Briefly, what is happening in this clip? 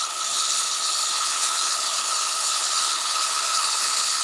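Metal-cutting circular saw cutting through steel: a steady high motor whine under a harsh cutting hiss, held at a constant pitch throughout the cut.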